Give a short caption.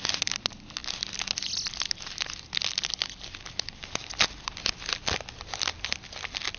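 Plastic snack packet of Tricks Original Baked Crisps crinkling and rustling as it is handled, opened and the crisps slid out.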